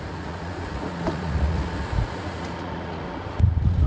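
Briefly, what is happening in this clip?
Izmir Metro train running, with steady whining tones that step in pitch a couple of times.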